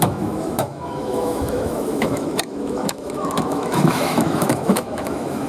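Scattered sharp clicks and knocks, unevenly spaced, over a steady background hum.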